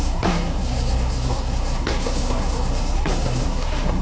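Chalk writing on a blackboard: faint scratching, with three sharp taps of the chalk against the board.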